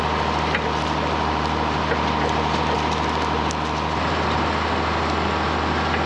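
John Deere tractor engine running steadily as the tractor drives across a stubble paddock, with a steady high whine over the engine and a few brief knocks from the rough ground.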